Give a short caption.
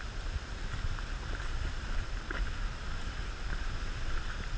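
Low rumble of wind and handling on a hiker's camera microphone.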